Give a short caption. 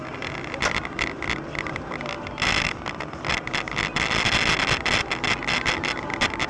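Car driving, heard from inside the cabin through a dashcam.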